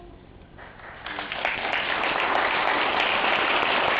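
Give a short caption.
The choir's last sung chord dies away in the cathedral's long echo.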